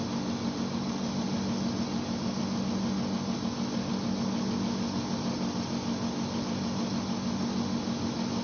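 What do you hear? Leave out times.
LG split air conditioner's outdoor condensing unit running, a steady compressor hum with fan noise. The unit had been overcharged with freon and was not cooling, and some refrigerant has just been let out.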